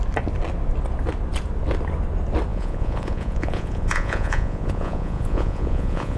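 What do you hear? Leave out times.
Chewing and biting of crunchy food from a meal of crispy pork and fresh vegetables: an irregular run of sharp crunches.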